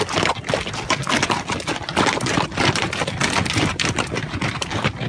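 Hooves of a string of saddle mules clopping and scuffing on a dusty, rocky trail: a run of irregular knocks from several animals walking past.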